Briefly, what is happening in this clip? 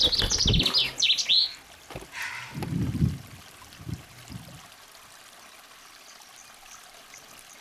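Eurasian hobby calling.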